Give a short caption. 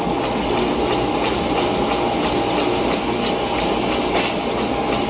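Working-model Fourdrinier paper-making machine running: a steady mechanical rush of its motor drive, gears and pumps, with a constant whine and light, irregular ticking.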